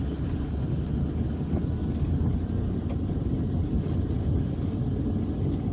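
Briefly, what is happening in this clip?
Vehicle driving on a rough dirt and gravel road, heard from inside the cab: a steady low engine and road rumble with occasional clicks and rattles.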